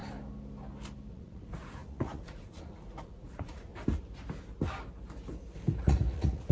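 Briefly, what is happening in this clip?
Cloth rustling and soft handling knocks from someone moving close to the microphone in a small room.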